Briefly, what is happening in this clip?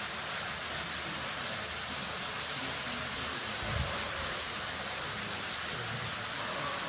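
Steady rushing of running water pouring into a polar bear enclosure's pool, a constant hiss-like wash.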